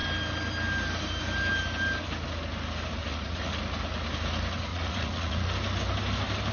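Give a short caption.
Fiat 640 tractor's diesel engine running steadily as it powers a front-mounted reaper binder cutting wheat.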